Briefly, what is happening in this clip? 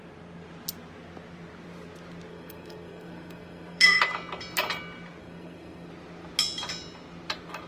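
Steel hitch hardware clinking: a washer and nut knocking against the bolt and the truck's steel frame as they are fitted by hand.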